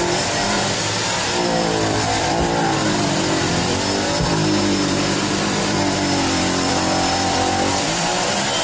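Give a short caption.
Dyson DC21 canister vacuum running with its early air-driven turbine tool on upholstery: steady suction rush, with the turbine brush's hum rising and falling in pitch as the head is pushed back and forth over shredded paper and hair. The turbine bogs down a little under the load but keeps spinning.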